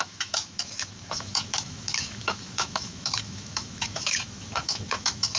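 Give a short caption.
Metal spoon clicking against a bowl while stirring cubed raw chicken in its marinade.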